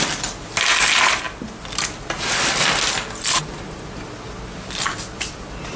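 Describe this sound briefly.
Cardboard jigsaw puzzle pieces clattering and rustling under the hands as a finished puzzle is rolled up, broken apart and scooped into a pile on a table.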